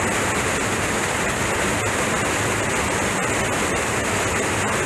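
Water pouring over a low dam's spillway into a creek pool: a steady rush of falling water.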